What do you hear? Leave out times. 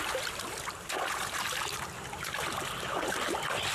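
River water splashing and dripping as hands sweep and dig through the shallows, in irregular separate splashes, with trickles as shellfish are lifted out of the water.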